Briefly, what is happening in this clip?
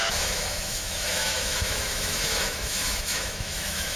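A winery pump running loudly and steadily, with a whine of several steady tones, as it circulates grape must through hoses in a vat.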